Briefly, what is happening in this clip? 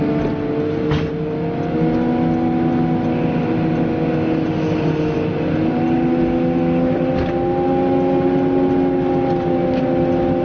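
Cat 906M compact wheel loader's diesel engine running steadily.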